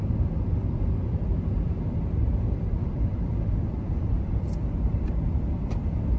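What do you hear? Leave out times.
Car travelling at highway speed: a steady low rumble of tyre, road and engine noise.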